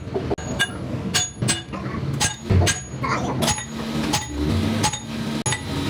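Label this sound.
hammer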